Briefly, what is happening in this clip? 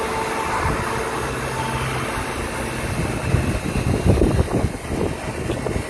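A motor vehicle's low, steady drone, with irregular low rumbles and thumps over it.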